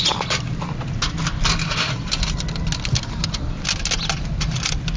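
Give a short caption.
Thin aluminium foil trays being handled and set into dry soil: scattered clicks and crinkles at irregular intervals, over a low steady rumble.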